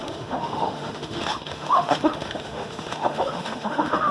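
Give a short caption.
A large flock of hens clucking and calling over one another without a break, excited while they crowd in to be fed corn.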